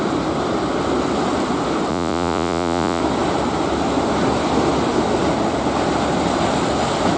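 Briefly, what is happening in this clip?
Surf and waves, a steady rushing noise.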